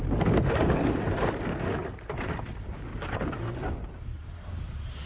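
Honda Civic hatchback driving over a rutted mud and gravel track: a low rumble of engine and tyres with irregular crackles of stones and mud under the wheels.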